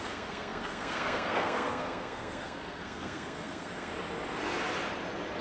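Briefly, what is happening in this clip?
Steady road traffic rumble.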